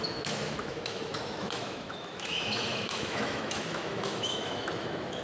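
Table tennis rally: the ball clicks sharply and irregularly off bats and table, over and over. A few brief high squeaks from players' shoes on the sports-hall floor come in about halfway through.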